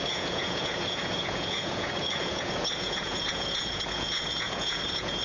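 Bottling line running: glass bottles clatter and clink against each other on the conveyor over a steady high machine whine.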